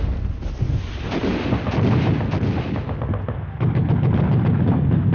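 Battle gunfire: a sharp blast at the start, then a dense run of rapid shots from about one and a half seconds in, over a steady low rumble.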